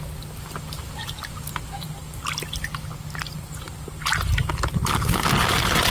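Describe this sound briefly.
Water sloshing and splashing as hands and feet move through shallow muddy water, groping along the bottom for snails.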